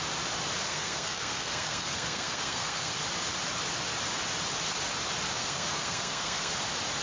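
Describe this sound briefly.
Small stream waterfall, water pouring over the drop in a steady, unbroken rush with a bright hiss.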